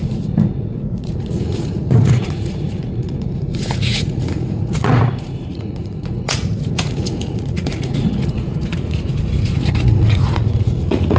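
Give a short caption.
Paper and cardboard packaging of a makeup palette being torn open and handled: scattered crinkles, tearing and sharp snaps.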